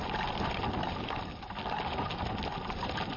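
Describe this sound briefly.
Mountain bike ridden over gravel and grass tracks: the knobby tyres roll over the rough ground, picked up by a camera mounted right beside the front wheel, with a steady rush of noise and many small rattles and clicks from the bumps.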